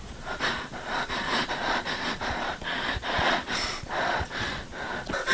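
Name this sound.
breathing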